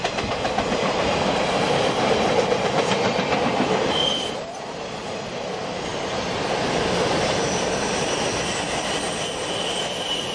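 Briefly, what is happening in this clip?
Empty railroad flatcars rolling steadily past: a continuous rumble of steel wheels on rail, with thin, high wheel squeal coming and going.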